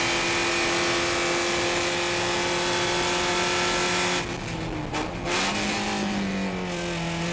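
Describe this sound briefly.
Porsche 944 Spec race car's four-cylinder engine heard from inside the cockpit at full throttle.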